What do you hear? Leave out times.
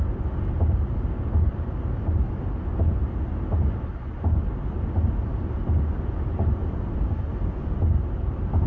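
Steady low rumble of a car driving at highway speed, heard from inside the cabin: tyre and road noise, with uneven low gusts of wind buffeting.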